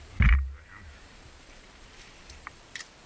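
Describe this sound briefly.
Someone moving through shallow water in a flooded, stone-lined mine tunnel: scattered faint clicks.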